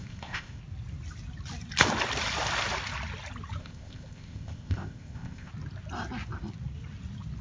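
Monkeys splashing in a flooded pool: one sharp, loud splash about two seconds in as a monkey drops into the water, followed by about a second of spray, then lighter splashing and dripping.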